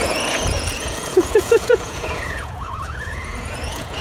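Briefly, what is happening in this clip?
Brushless electric motor of an ECX Ruckus 1/10-scale RC monster truck whining as it is driven hard.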